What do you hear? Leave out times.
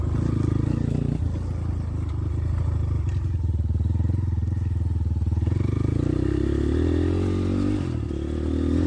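GPX FSE 250E dual-sport motorcycle's single-cylinder engine running while riding, its note rising and dropping several times as the throttle and gears change.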